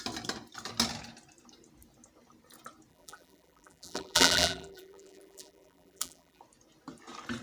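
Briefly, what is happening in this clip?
Pieces of fish dropped one at a time into a pot of simmering curry, giving irregular wet plops and splashes.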